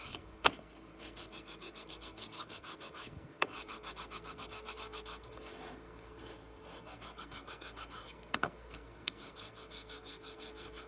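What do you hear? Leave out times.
Sanding block rubbing over the thin wooden rim and spokes of a model wagon wheel in quick back-and-forth strokes, in several bursts with short pauses: final sanding before painting.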